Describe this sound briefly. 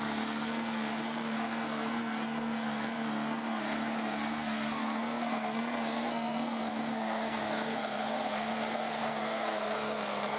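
Dodge Ram pickup's turbo-diesel engine at full throttle under load, pulling a weight sled.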